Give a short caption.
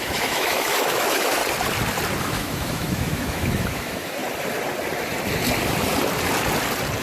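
Sea surf washing and breaking against shoreline rocks.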